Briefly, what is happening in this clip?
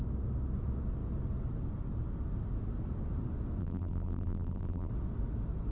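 Cabin noise of a 2005 Audi A6 2.4 with its V6 petrol engine on the road: a steady low rumble of engine and tyres while cruising.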